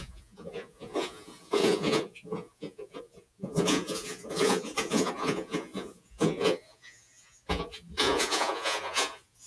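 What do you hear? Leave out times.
Small metal tools clattering and being rummaged through in irregular bursts, as someone searches for a top-of-the-keyway tension wrench.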